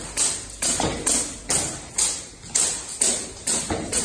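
A regular series of sharp slapping impacts, about two a second, from strikes in a karate tyre conditioning drill.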